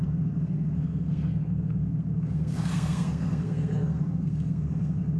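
Dive boat's engine running with a steady, low pulsing hum, heard on deck. About two and a half seconds in, a brief rushing hiss rises over it and fades within about a second.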